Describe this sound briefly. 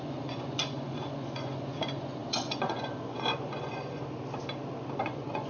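Steel leadscrew of a Cincinnati No. 2 tool and cutter grinder's crossfeed being slid by hand through the saddle's bore.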